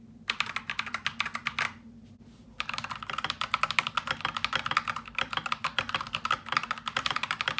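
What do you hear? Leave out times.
Typing on an Akko 3098 mechanical keyboard with its stock Akko CS Ocean Blue tactile switches and ASA-profile keycaps.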